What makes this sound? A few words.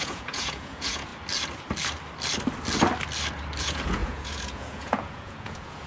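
ratchet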